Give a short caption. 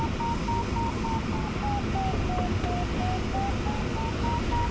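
Glider variometer beeping, sounding vertical speed with a tone that rises and falls in pitch.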